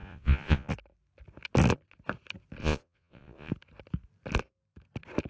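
Camera handling noise: the camera is being picked up and moved about, with irregular knocks, scrapes and rustles against its microphone.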